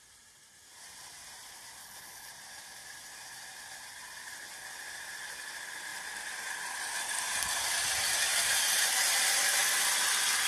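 Miniature garden-railway train of tipper wagons running along the track: a steady rushing, hissing running noise that grows louder as it approaches, then cuts off abruptly near the end.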